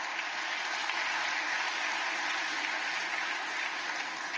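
Audience applauding steadily, the clapping dying away near the end.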